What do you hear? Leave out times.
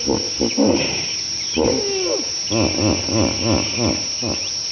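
Wild animal calls.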